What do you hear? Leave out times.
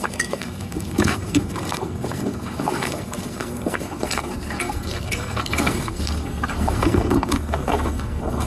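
Film soundtrack fading in from silence: a low steady hum with scattered wet clicks, knocks and clinks over it, slowly growing louder.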